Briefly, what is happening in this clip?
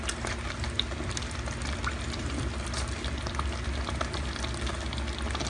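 Beef and baby corn in a thick oyster-sauce gravy simmering in a pan, with faint scattered pops and crackles over a low steady hum.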